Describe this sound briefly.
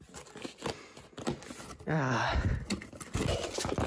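Cardboard shipping box handled by hand on a blanket: irregular knocks, taps and rustling as it is moved and turned over.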